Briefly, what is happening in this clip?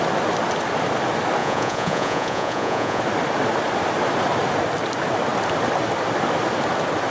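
Swift, shallow trout stream running past the wading angler: a loud, steady rush of moving water.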